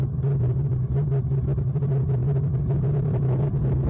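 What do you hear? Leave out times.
Loud wind buffeting and road rumble on a bicycle-mounted action camera while riding over a bumpy bridge deck and onto a gravel road.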